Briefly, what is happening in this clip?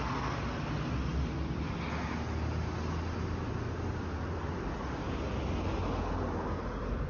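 Storm wind buffeting the phone's microphone, mixed with street traffic noise.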